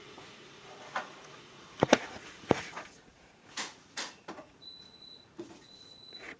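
Handling noise: a few sharp knocks and clicks, the loudest a pair about two seconds in, as the camera is picked up and moved. A faint high-pitched tone comes and goes in the second half.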